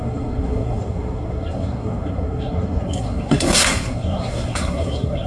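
A paracord shepherd's sling cast at a target: one short rising whoosh ending in a sharp snap, about three and a half seconds in.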